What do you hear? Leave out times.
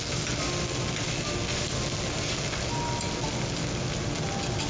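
Food sizzling on a teppanyaki iron griddle, a steady hiss broken by sharp metal clicks and scrapes.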